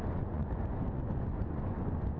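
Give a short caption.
Strong wind buffeting the microphone: a loud, steady low rumble with no engine tone.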